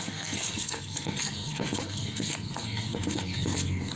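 A plastic spoon stirring a moist chicken feed mix of rice, azolla and feed crumbles in a plastic basin: irregular clicks and scrapes of the spoon against the basin.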